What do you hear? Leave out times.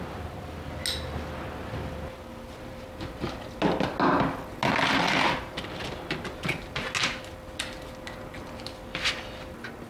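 Workbench handling noises: plastic parts tubs and small parts being picked up, set down and moved, with scattered light clicks and knocks and a few louder rustling, scraping bursts.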